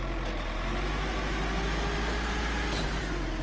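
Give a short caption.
LKT 81 Turbo forestry skidder's turbocharged diesel engine running loud and steady as it drags a load of oak logs.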